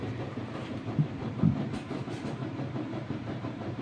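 Steady background hiss with a few faint knocks and rustles of a paperback book being handled and lifted off a table.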